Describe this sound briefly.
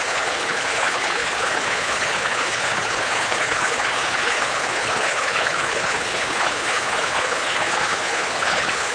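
Water running over a weir: a steady, even rush with no break.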